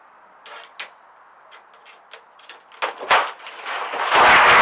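Roll of thin sheet metal springing open as it is released: a few light metallic ticks and a sharp bang about three seconds in, then a loud, sustained clatter of the sheet flexing and flapping as it uncoils near the end.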